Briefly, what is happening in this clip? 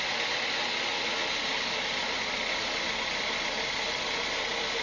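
Large horizontal band sawmill running steadily as its band blade saws lengthwise through a teak log.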